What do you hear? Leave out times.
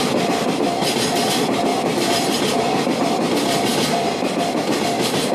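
A 21-car freight train, hauled by an EF66 electric locomotive, rolling past close by on a string of flat wagons: wheels clacking over the rail joints in a steady, repeating rhythm. A level-crossing warning bell rings throughout as a steady pulsing tone.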